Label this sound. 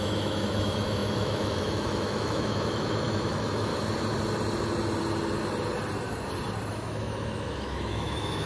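heavy machinery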